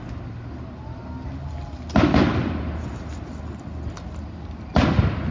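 Aerial firework shells bursting: a quick double bang about two seconds in and a single bang about four and a half seconds in, each trailing off in a long echoing rumble.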